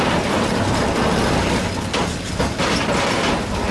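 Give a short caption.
Excavator running steadily with an eccentric vibratory ripper attachment working against a rock face, a continuous low machine drone.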